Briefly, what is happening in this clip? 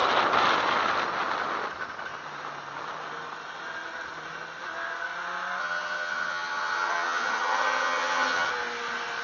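Sport motorcycle engine heard from on board on a racetrack, its pitch climbing in steps through the gears and falling back on deceleration for the corners several times over.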